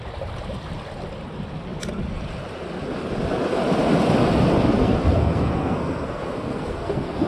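Ocean waves washing against jetty rocks, one surge building about halfway through and then easing off, with wind on the microphone.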